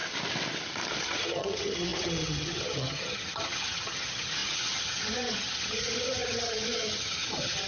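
Chopped long beans frying in a stainless steel pan, sizzling steadily while a metal spoon stirs and scrapes through them. One sharp clink of the spoon against the pan comes about three and a half seconds in.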